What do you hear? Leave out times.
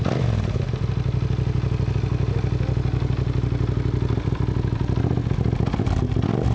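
Yamaha TDM 900's parallel-twin engine running through a Race Guns aftermarket silencer, idling steadily.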